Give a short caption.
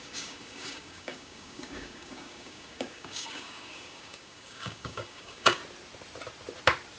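Cardboard gift box being handled and opened.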